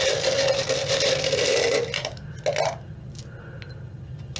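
Small metal charms rattling and clinking together for about two seconds, then a few light clicks as they are set down on a cloth.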